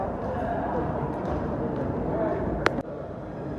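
Indistinct voices of people talking in a restaurant, with one sharp click just under two and a half seconds in, after which the background sounds a little quieter.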